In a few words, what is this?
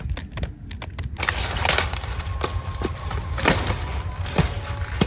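cutting vegetable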